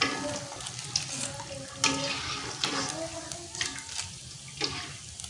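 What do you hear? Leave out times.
Shrimp peyek fritters sizzling in hot oil in a wok. Metal utensils scrape and click against the pan several times as the fried pieces are lifted out into a wire strainer.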